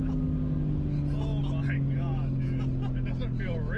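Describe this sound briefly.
Whipple-supercharged Ford F-150's V8 heard from inside the cab.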